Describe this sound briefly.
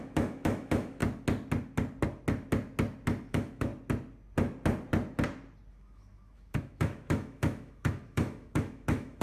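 A kitchen knife pounding fresh ginger on a plastic cutting board to crush it.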